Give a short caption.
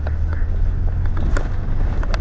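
Double-decker bus heard from its upper deck while driving: a steady low engine rumble that swells and eases with the throttle, over road noise, with frequent sharp rattles and clicks from the bus body.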